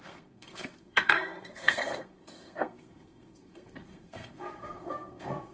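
Metal whisk stirring a pot of thick barbecue sauce: a series of irregular clinks and knocks against the pot, loudest about a second in.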